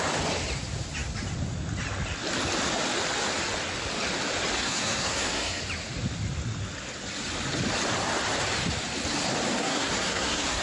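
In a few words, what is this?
sea waves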